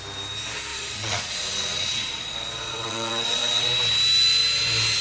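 Align T-Rex 450 Pro electric RC helicopter in flight: the high, steady whine of its brushless motor and rotor, rising slightly in pitch and growing louder past the middle as it manoeuvres.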